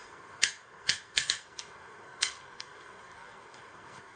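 Sharp clicks and knocks of plastic paintball magazines being handled and set down, about five of them in the first couple of seconds, two in quick succession about one and a half seconds in.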